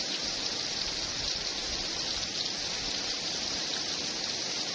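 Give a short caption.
Heavy rain pouring down steadily in a sudden storm, a dense, even hiss of falling water.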